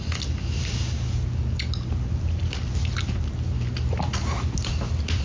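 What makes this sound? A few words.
chewing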